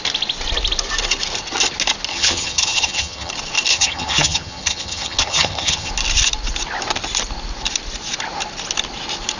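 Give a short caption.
Thin split-bamboo strips clicking and rustling in the hands as they are woven, bent into a hoop and bound. Irregular small ticks throughout.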